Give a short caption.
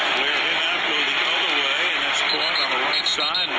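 Football TV broadcast audio.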